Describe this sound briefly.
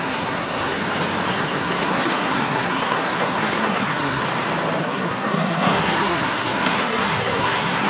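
A heavy vehicle's engine running steadily, heard as an even noise with a low hum and no distinct knocks.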